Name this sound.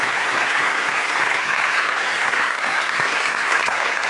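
applause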